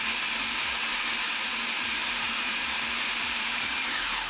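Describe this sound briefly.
Food processor motor running at full speed, puréeing chopped raw chicken with egg and seasoning into a smooth paste, with a steady whine.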